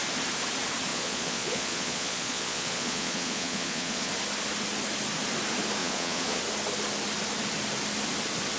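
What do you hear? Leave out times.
Water-jet cutting machine's high-pressure jet hissing steadily.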